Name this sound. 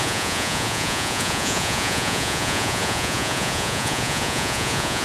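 rain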